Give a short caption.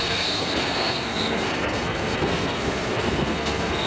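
R68A subway cars rolling along the track past the platform with a continuous steel-wheel rumble.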